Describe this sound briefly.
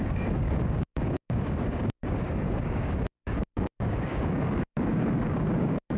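Hurricane wind blasting the camcorder microphone, a loud, low, continuous rush mixed with heavy surf breaking against a seawall.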